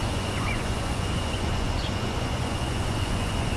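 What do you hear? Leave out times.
Waterfall running steadily, a constant even rush of water, with a few short bird chirps scattered through it and a thin steady high tone above.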